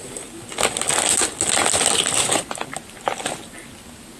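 Crinkling of a Lay's potato chip bag as a hand reaches in and pulls out a chip. It starts about half a second in, lasts about two seconds, and a few fainter rustles follow.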